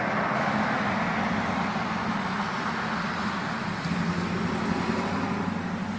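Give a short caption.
A vehicle passing by.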